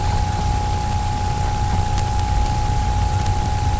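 Room background noise: a steady low hum with a thin constant tone above it and a few faint clicks.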